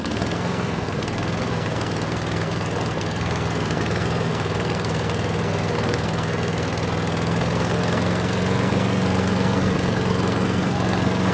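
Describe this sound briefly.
Craftsman push mower's small engine running steadily.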